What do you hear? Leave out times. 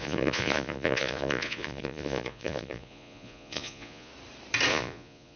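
Knife chopping chocho (chayote) on a wooden cutting board: a long run of quick, sharp taps of the blade against the board. In the last part, water bubbling and rushing as the soup pot boils hard.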